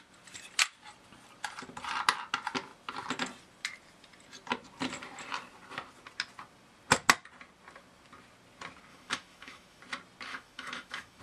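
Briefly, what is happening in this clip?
Hard plastic parts of a suction-cup car phone mount being handled and fitted together: irregular clicks, knocks and short rattles.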